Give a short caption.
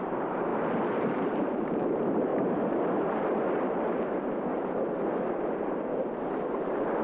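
Steady rushing noise of the sea, waves and spray, unbroken and even in level.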